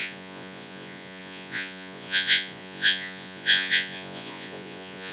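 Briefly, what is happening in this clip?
Ballpoint pen scratching marks onto a wooden board.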